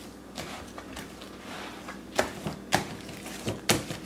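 Fluffy slime being squished and pressed by hands in a plastic tub: a run of irregular short wet pops and squelches, louder from about halfway through.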